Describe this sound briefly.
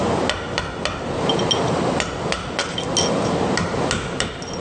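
Hammer blows on an old chisel driving the drilled-out remnants of a reinforced plastic handle out of the eye of a 10-pound sledge hammer head held in a bench vise.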